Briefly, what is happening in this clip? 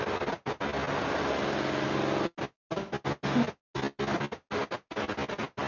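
Steady hiss of room noise with a faint low hum, cut by brief dead-silent dropouts.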